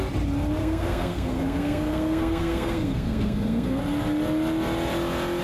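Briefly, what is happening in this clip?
American muscle car engine at high revs during burnouts, rear tyres spinning. The revs are held high.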